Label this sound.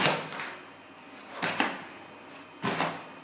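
caulking gun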